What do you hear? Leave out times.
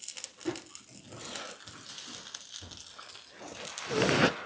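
Scratchy rustling and scraping from a farrier working on a horse's held-up hoof with a hand tool.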